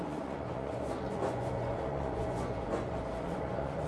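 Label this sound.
wind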